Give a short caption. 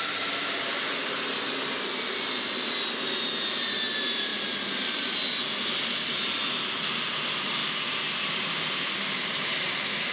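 Embraer KC-390's twin IAE V2500 turbofans running at taxi power: a steady jet roar with a high whine.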